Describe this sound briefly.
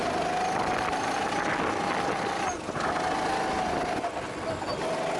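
Go-kart engine running hard.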